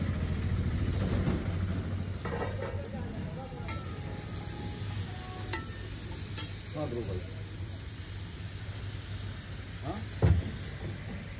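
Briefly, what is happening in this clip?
Egg and masala mixture sizzling on a large flat metal griddle (tawa) while a flat metal spatula scrapes and chops across the plate. A few sharp clicks of the spatula striking the griddle.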